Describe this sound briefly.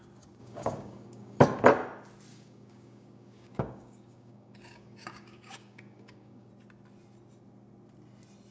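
A steel axe head and tools being set down and shifted on a wooden workbench.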